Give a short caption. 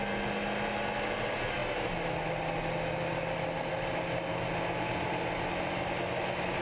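Stock Mazda Miata's four-cylinder engine at full throttle on a race track.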